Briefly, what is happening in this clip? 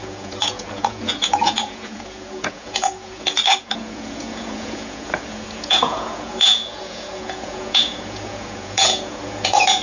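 Metal fork and spoon clinking and scraping against a metal serving tray while eating, in scattered short clicks.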